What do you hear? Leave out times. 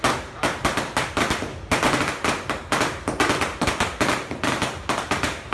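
A long string of firecrackers going off on the ground.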